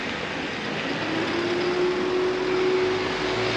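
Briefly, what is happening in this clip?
City street ambience dominated by road-traffic noise.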